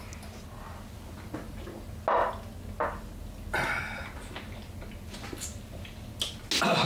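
A man downing a tequila shot and biting a lime, mostly quiet: two short knocks a little before halfway, and a brief loud vocal sound near the end.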